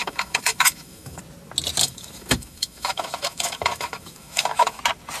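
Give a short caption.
Plastic wiring-harness connectors clicking and rattling as they are handled and plugged into the back of a car's dashboard control panel. Irregular small clicks.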